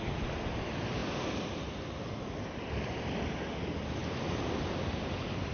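Small waves washing onto a sandy beach, the wash swelling and easing, with wind rumbling on the microphone.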